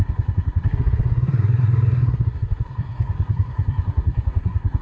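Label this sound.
ATV engine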